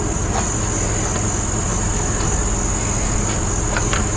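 Insects chirring steadily in one constant high-pitched trill, with a few faint clicks, a pair of them about four seconds in.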